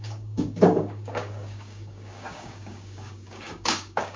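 Handling noise of a pressure cooker being lifted out of its cardboard box: knocks and rustles against the cardboard, loudest about a second in, and a sharp crinkle of its plastic wrapping bag near the end.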